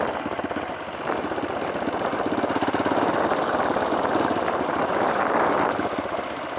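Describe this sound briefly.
Dirt bike engine running as the motorcycle rides along a dirt road, swelling and dipping in level as the ride goes on.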